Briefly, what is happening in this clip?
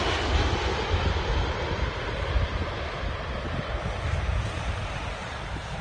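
Boeing C-17A Globemaster III's four turbofan engines on landing approach, passing low overhead.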